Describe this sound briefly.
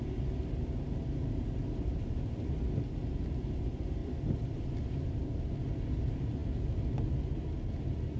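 Steady low drone of a truck driving on a wet highway, heard from inside the cab: engine and tyre noise on the rain-soaked road.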